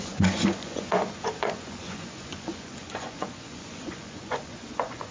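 Light, irregular clicks and taps of small plastic toy figures being picked up and set down on a wooden tabletop.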